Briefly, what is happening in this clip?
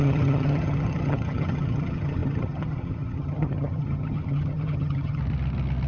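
Vehicle exhaust, a 3-inch system with a single 10-inch hotdog resonator, loud under hard acceleration with the pitch climbing.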